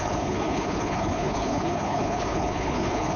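Steady mechanical hum and hiss of running equipment, with a few faint held tones, going on evenly without change.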